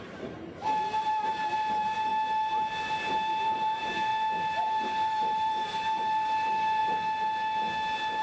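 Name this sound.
steam whistle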